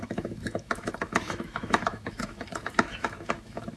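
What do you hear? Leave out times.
Metal spoon stirring a sauce in a small clear cup, clinking and scraping against the sides in quick, uneven clicks.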